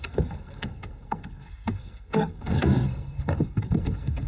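Irregular knocks and clatter as ewes are handled for pregnancy scanning, growing louder from about halfway.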